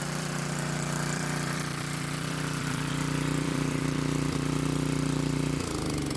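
Tecumseh small engine of a portable generator running steadily, then shut off about five and a half seconds in, its pitch falling as it winds down.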